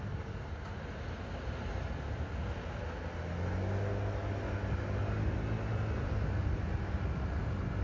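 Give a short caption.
Motorcycle engine running under way, with wind and road noise.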